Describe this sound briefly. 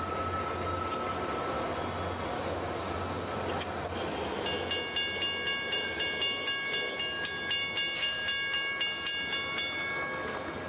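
A train rolling past with a steady low rumble.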